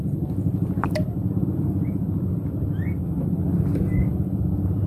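A small engine running steadily with a fast, even pulse. There is a sharp click about a second in and a few faint short chirps.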